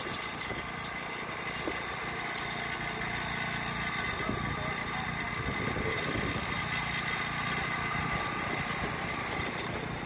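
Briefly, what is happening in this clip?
Small petrol engine of a portable rail-track maintenance machine running steadily.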